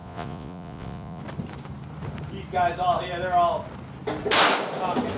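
A single sharp rifle shot about three-quarters of the way in, the loudest sound here, with a brief echoing tail; a voice is heard just before it.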